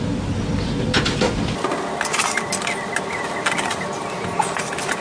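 Rock dust sprinkled by hand onto compost: a scatter of small irregular ticks and patters as the grains land, thicker from about two seconds in.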